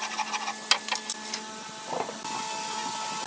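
Wooden frame saw cutting a board by hand: a run of quick rasping strokes and knocks, with three louder ones about half a second in. About two seconds in, a steady machine hum with a whine takes over.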